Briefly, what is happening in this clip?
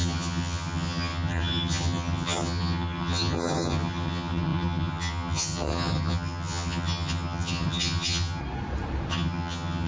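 Eating sounds: a metal fork clinks and scrapes against a ceramic plate in scattered sharp ticks while ramen noodles are twirled up and slurped. A steady low hum runs underneath.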